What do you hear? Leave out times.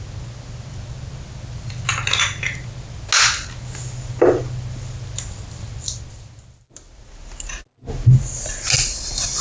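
Handling noise of small objects on a table.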